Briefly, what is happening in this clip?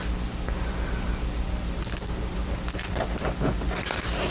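Paper and a plastic ruler being handled on a cutting mat: scattered light taps, slides and rustles.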